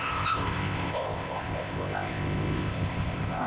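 Steady low rumble of road traffic on a city street, with faint voices in the background.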